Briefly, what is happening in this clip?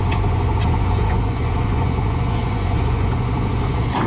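JCB backhoe loader's diesel engine running steadily while the backhoe arm digs mud.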